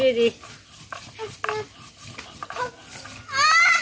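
A brief voice at the very start, then a dog's short, high-pitched whine near the end.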